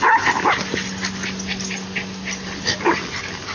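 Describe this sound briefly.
Small dogs, a toy rat terrier among them, barking in play.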